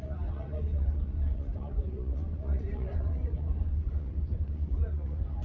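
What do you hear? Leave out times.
Steady low running rumble inside a moving Vande Bharat train coach, with voices talking over it throughout.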